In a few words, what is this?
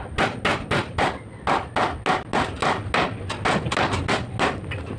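hammer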